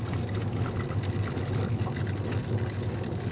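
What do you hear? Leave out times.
Steady car noise heard from inside the cabin while driving: engine and tyre rumble on a mountain road, low and even throughout.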